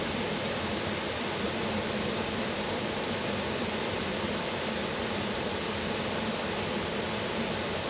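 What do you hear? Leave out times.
Water pouring over a concrete spillway into churning whitewater below: a loud, steady rushing noise with no breaks or changes.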